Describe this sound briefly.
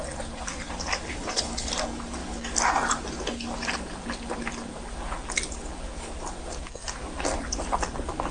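Close-miked eating: a person biting and chewing soft Spam slices and tofu from kimchi stew, with many short wet mouth clicks and smacks. A faint steady hum runs underneath.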